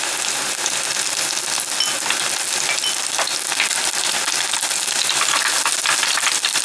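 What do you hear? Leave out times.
Battered maitake mushroom tempura deep-frying in vegetable oil.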